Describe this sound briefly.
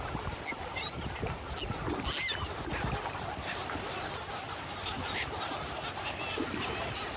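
A flock of gulls and terns calling, with scattered squawks over a steady background of wind and water.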